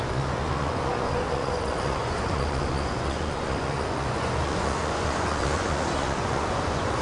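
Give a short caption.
Steady low rumble with a hiss: outdoor background noise.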